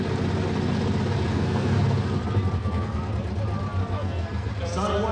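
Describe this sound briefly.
Supercharged Holden Commodore engine held at high revs with the rear tyres spinning through a burnout.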